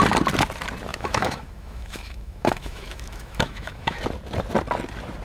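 Pieces of split firewood knocking together as they are picked up and gathered by hand: a series of scattered wooden clacks, with one loud knock right at the start.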